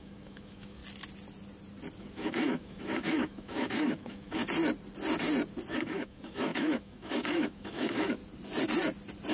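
Kitchen knife slicing a small onion on a plastic cutting board: short regular strokes, about one and a half a second, starting about two and a half seconds in. Crickets chirp in the background throughout.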